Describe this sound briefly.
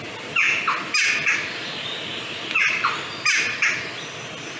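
A bird calling.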